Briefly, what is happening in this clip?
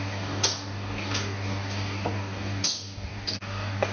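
Scattered knocks and clacks of a folding aluminium-framed solar panel being handled and closed on a workbench, over a steady low hum.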